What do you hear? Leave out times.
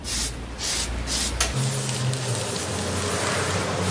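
Aerosol spray-paint can spraying in short repeated bursts.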